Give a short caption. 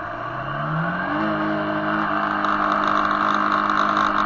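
Motorcycle engine running steadily at cruising speed.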